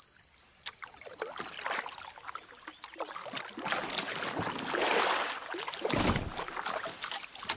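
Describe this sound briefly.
Canoe being paddled on a river.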